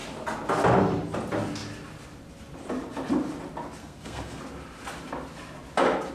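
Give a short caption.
Handling sounds from a thick red 35 mm battery cable being uncoiled and held up to the wall for measuring: rustling with a few knocks.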